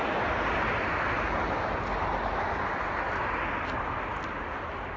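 A car passing on the road, a rush of tyre noise that is loudest about a second in and slowly fades.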